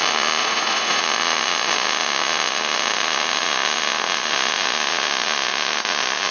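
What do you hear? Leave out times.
Jasic EVO 160 synergic MIG welder: a steady hum.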